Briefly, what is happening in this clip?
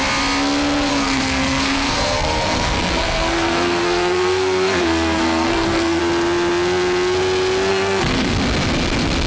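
A Suzuki GSX-R1000 K3's inline-four engine racing at high revs, recorded on board over heavy wind rush.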